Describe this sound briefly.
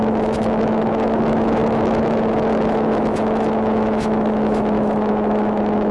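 RC model Spitfire's motor and propeller in flight, heard from the onboard wireless camera: a steady buzzing drone with rushing air noise and a few brief clicks.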